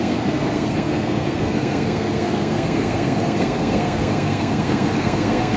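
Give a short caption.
Rotogravure printing machine running with a steady mechanical hum, a low tone in it holding throughout.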